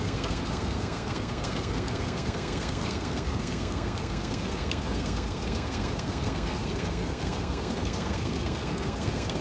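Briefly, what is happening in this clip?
Steady spring rain falling, with a constant hiss and many small drop ticks, over a low steady hum.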